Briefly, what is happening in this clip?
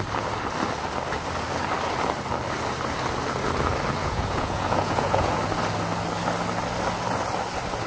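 Skis sliding over packed snow, a steady granular hiss, with wind on the microphone.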